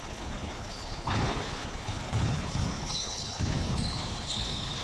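Basketball bouncing on a hardwood gym floor, a few dull thuds about a second apart, with short high sneaker squeaks in between.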